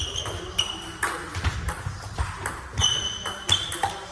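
Table tennis rally: the ball clicking back and forth off bats and table, many sharp hits. There are a few short high squeaks in between.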